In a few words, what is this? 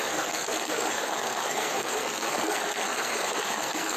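stream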